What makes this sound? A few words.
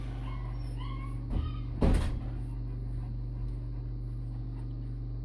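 puppy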